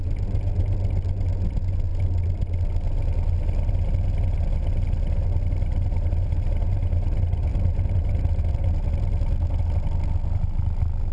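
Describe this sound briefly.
Motorcycle engine running at low riding speed, heard from the bike itself.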